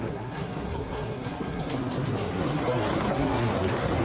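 Fireball looping ride's train running around its giant ring track: a continuous loud rumble of wheels on the steel track with scattered rattling clicks.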